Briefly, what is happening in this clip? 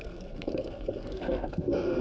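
Muffled underwater sound picked up by a camera moving through the water over a reef.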